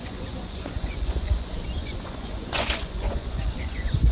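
Steady high-pitched drone of insects, with low gusty rumbles of wind on the microphone that grow stronger near the end, and a brief rustle about three seconds in.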